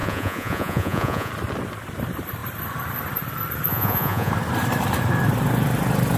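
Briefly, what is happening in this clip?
Road traffic noise.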